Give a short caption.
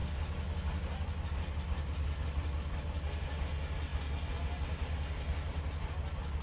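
Boat engine idling steadily, a low, even rumble.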